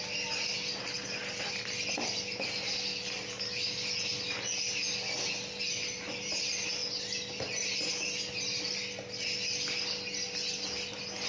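Continuous high-pitched chirping in the background, with a steady faint low hum and a few faint clicks.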